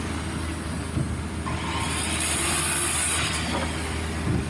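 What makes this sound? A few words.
circular saw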